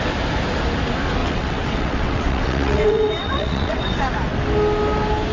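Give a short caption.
Steady parking-lot traffic noise from cars.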